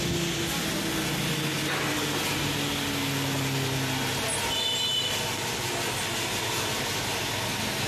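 Electric spindle of a CNC wood router winding down after a carving job: a machine hum that falls slowly and steadily in pitch. There is a single sharp knock about one and a half seconds in.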